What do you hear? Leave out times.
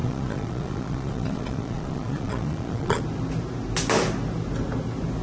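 Metal parts of a stainless-steel Belgian waffle maker being handled by hand as its top plate is worked loose.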